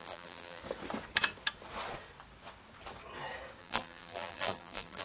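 Scattered metallic clinks and knocks of hand tools and parts being handled while working on a car's front anti-roll bar bushings, with a short cluster of clinks about a second in.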